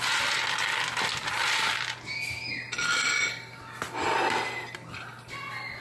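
Shelled peanut halves rattling and scraping across an aluminium baking pan as a hand sweeps through them, in four short rustling bursts with small clicks of nuts against the metal.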